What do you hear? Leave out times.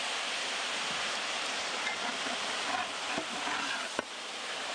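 Tuna pickle sizzling hard in hot oil in a large metal uruli just after vinegar is poured in, with a ladle stirring and knocking against the pot now and then.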